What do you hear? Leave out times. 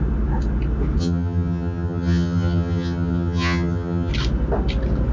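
A small engine running steadily with a low, even pulse, with scattered light scuffs and clicks over it.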